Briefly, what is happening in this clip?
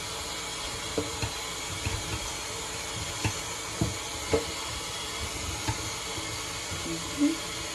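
Kitchen tap running steadily into a stainless steel sink, splashing over chopped callaloo leaves in a metal strainer as a hand rinses them. A few light knocks come through the splashing.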